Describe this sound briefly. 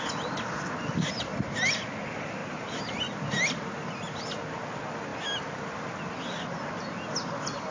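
Waterbirds calling on a pond.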